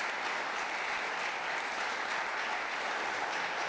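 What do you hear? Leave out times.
A large audience applauding, a dense steady clapping that holds unbroken throughout.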